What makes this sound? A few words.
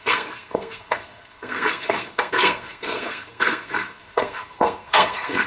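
spatula stirring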